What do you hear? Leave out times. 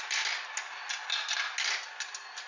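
Marbles rolling along plastic track in a continuous, dense clicking rattle.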